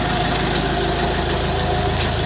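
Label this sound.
minibus engine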